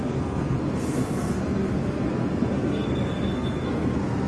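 New York City Subway 1 train, R62A cars, rumbling steadily as it pulls into the underground station alongside the platform. A short hiss of air comes about a second in, and a brief high squeal a little before the end.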